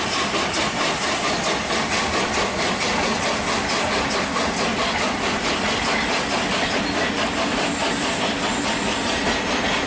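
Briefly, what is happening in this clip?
Steam train running, with a rapid even beat and a steady hiss.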